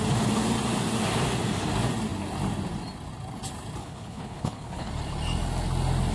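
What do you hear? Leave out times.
Diesel tipper dump truck's engine running and revving up and down as the truck reverses and raises its bed to dump a load of soil.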